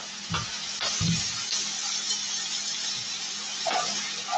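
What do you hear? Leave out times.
Chopped vegetables sizzling quietly in a cast-iron skillet, with a few clicks and scrapes of metal tongs stirring them.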